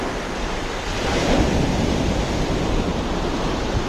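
Sea waves breaking and washing up a pebble beach, a steady wash of surf that swells louder about one and a half seconds in, with wind buffeting the microphone.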